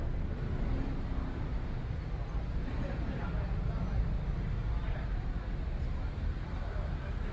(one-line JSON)
{"title": "Gongguan, Zhongzheng District, Taipei City - Night market", "date": "2012-06-30 17:24:00", "description": "SoundWalk, walking in the Night market, Binaural recordings", "latitude": "25.01", "longitude": "121.53", "altitude": "18", "timezone": "Asia/Taipei"}